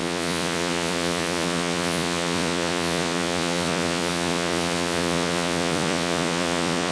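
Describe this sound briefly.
Steady rushing of a stream running high after heavy rain.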